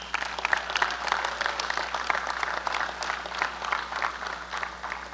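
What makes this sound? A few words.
crowd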